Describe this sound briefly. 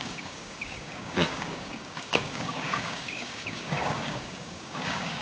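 African elephants scratching against a tree trunk and throwing dirt over themselves: faint rustling and scuffing.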